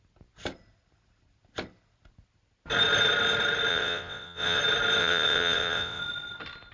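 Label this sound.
telephone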